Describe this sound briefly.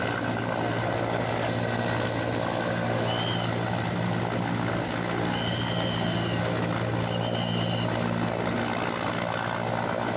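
Mi-17 military transport helicopter hovering low, its main rotor and turbine engines running in a steady, unbroken drone.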